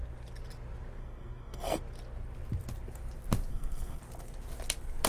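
Clear plastic wrapper on a trading-card pack being torn open and crinkled, with a few sharp clicks and rustles that get busier from about three and a half seconds in.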